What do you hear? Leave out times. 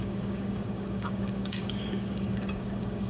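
Close-up chewing and biting of fried chicken, with scattered small mouth clicks over a steady low hum.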